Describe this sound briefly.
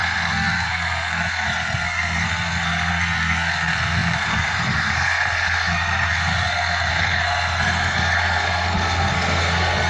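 Sonalika DI-50 RX tractor's diesel engine running steadily under load while pulling a rotary tiller through the soil.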